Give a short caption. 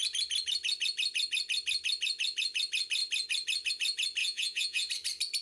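Fischer's lovebird singing 'ngekek': a long, unbroken, rapid high-pitched chattering trill.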